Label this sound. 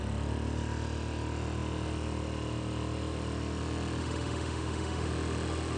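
outboard motor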